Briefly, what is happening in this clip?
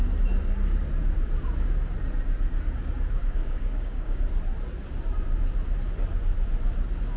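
Busy street ambience: a steady low rumble of road traffic, with passers-by talking in the background.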